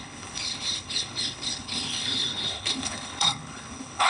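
Birds chirping in the background, many short high calls falling in pitch, one after another. About three seconds in, a metal spoon knocks sharply against the clay bowl of potato filling, followed a moment later by a short scrape.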